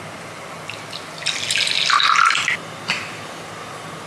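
Espresso poured from a small glass shot pitcher into a glass bowl: a short trickle and splash lasting about a second, starting about one and a half seconds in, followed by a single light tick.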